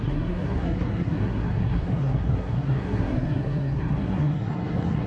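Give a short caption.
Steady street traffic noise: vehicle engines running and passing on a busy road, with a continuous low hum.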